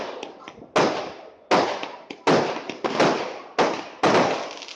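Aerial firework shells bursting in quick succession: about seven loud, sharp bangs in five seconds, each dying away in its own echo before the next.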